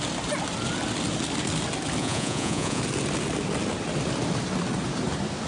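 Steady outdoor background noise, an even hiss-like haze with no distinct event.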